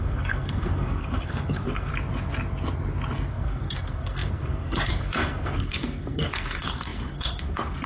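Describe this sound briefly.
Close-up eating sounds: chewing a mouthful of japchae rice (glass noodles and rice).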